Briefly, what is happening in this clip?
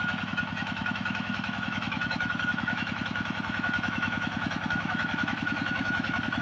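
Kubota two-wheel walking tractor's single-cylinder diesel engine running under load with a steady, rapid chugging, growing a little louder.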